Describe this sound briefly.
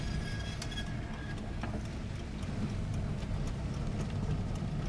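Car interior noise while driving on a wet road.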